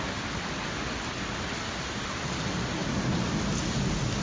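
Storm wind and rain rushing through trees, a steady noise that grows stronger about three seconds in, with a few sharp ticks near the end.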